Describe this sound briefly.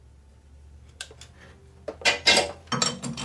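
Metal hand tools clinking and clattering as they are handled at a metal lathe: a few single clicks.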